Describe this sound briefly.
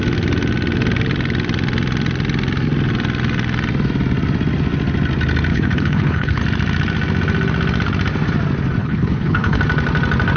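Single-cylinder diesel engine of a Kubota two-wheel walking tractor running steadily while it pulls a loaded trailer, its pitch rising and falling a little.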